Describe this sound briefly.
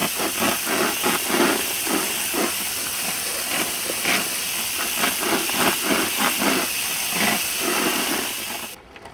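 Garden hose spray nozzle jetting water onto a crate of used lava rock filter media, a steady hiss with water spattering off the rocks.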